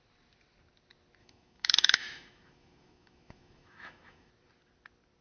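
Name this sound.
rattle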